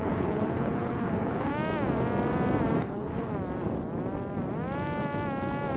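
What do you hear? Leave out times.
Parrot Disco drone's electric motor and pusher propeller whining in flight, the pitch rising and falling continually with the throttle, over a steady rush of wind.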